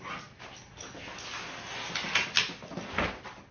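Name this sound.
dog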